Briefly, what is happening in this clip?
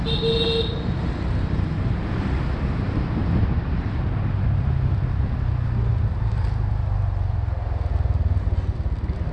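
Motorbike engine running with wind and road noise, heard from the rider's seat as the bike rides through town streets.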